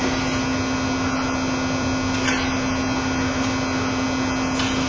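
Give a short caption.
Steady electrical hum with one constant low tone and fainter steady high tones.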